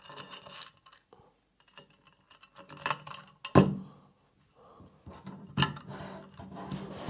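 Hands fitting bolts, washers and nuts to a drag chain mount on a black aluminium CNC gantry plate: small metal parts scraping, rubbing and clicking. Two sharp knocks, about three and a half and five and a half seconds in, as the plate is moved on the mat.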